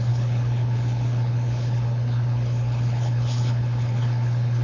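A steady low hum, with faint soft rustles of thin phyllo pastry sheets being folded by hand, about one and a half and three and a half seconds in.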